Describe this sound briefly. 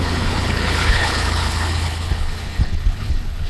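Motor vehicle engine running close by: a low rumble.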